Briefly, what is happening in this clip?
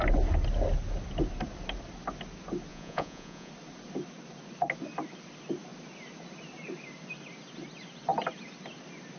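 Kayak being paddled on calm water: irregular splashing and knocks from the paddle strokes.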